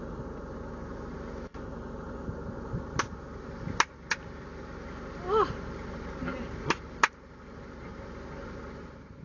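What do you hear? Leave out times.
A vehicle engine idling with a steady low rumble and a few sharp clicks.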